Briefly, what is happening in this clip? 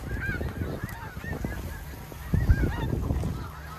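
A large flock of snow geese calling, many short high yelping honks overlapping without a break. Low rumbles and a few bumps, wind and handling on the microphone, lie underneath.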